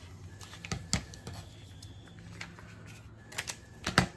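Scattered light clicks and taps of plastic heat-transfer vinyl and its clear carrier sheet being handled and peeled on a cutting mat, with a sharper click about a second in and a couple more near the end.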